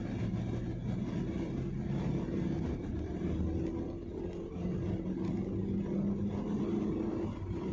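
Car engine and road noise heard from inside the cabin while driving. The engine note climbs about halfway through.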